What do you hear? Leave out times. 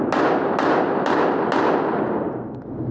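Glock 34 9mm pistol fired in four quick strings of about four to eight shots each, separated by short pauses, every shot trailing off in long indoor-range reverberation.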